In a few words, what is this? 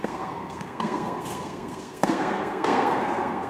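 tennis ball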